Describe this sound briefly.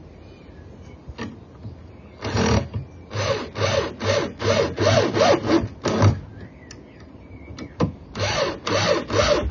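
Cordless drill driving screws into a timber frame beam.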